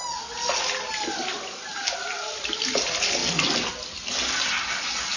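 Water running from a kitchen pull-down sprayer faucet and splashing into the sink while a puppy is washed and rinsed. The rush of water grows brighter a little over four seconds in.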